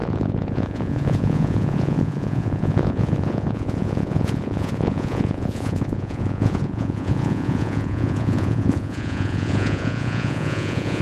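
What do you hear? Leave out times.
Side-by-side UTV engine running as the vehicle drives, the engine note rising and falling with the throttle.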